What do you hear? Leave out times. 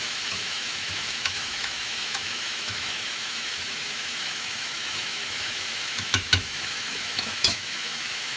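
Snap peas, carrots, bell pepper and onion sizzling steadily in a hot stainless steel sauté pan as they are stir-fried.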